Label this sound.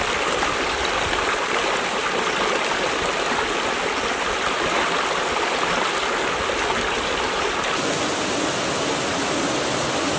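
stream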